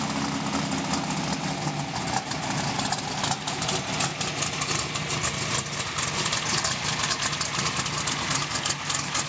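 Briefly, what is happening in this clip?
Alcohol-injected twin-turbo Pro Mod drag race engine running in warm-up, idling with a crackling exhaust.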